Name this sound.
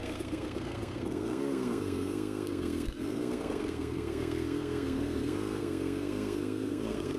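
dirt bike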